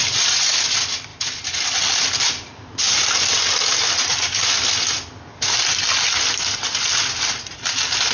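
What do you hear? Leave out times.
Crinkly rustling and rubbing as raw pork skin is wiped dry by hand, in uneven strokes with a few short pauses.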